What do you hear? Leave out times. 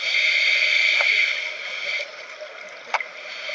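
Scuba regulator breathing underwater, heard through a camera housing.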